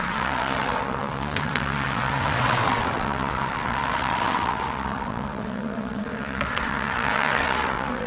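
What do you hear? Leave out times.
Road traffic.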